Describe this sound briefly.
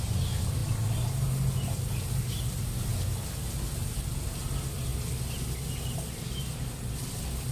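Garden hose spraying water onto a tiled floor while a broom scrubs it, over a steady low hum.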